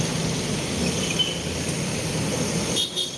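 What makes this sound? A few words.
traffic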